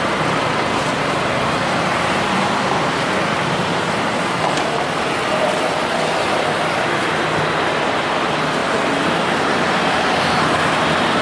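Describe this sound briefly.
Steady hum of street traffic.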